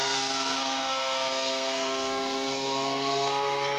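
Radio-controlled model airplane's motor and propeller running in flight. It holds a steady note with a slight dip in pitch, then steps up in pitch near the end.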